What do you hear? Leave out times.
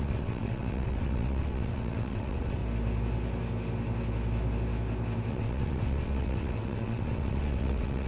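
Steady low machine hum with several fixed tones and a slow, regular throb in the bass.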